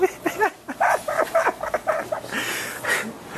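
A man's voice making quick, choppy vocal sounds with no clear words, rising and falling in pitch.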